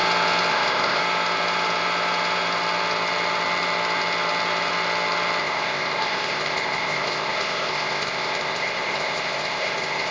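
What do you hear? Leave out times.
Film projector running steadily: a mechanical whir with several steady tones.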